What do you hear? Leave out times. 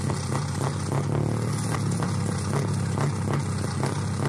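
Scania R620's V8 diesel engine running loud and steady, heard close to its exhaust.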